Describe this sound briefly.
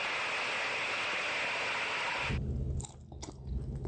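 Close-miked eating sounds: biting and chewing by hand with small wet clicks.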